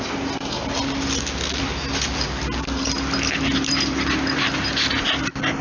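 Shiba Inu fussing affectionately against a person: small whimpering sounds amid the rustle and scuffle of fur and clothing as it squirms and rolls. A steady low hum runs underneath.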